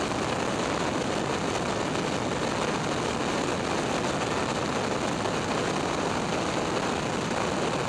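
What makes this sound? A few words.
airplane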